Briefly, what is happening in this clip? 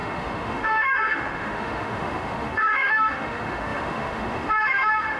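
An emergency vehicle siren.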